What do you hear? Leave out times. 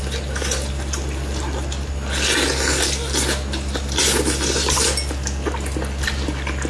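Close-miked eating sounds.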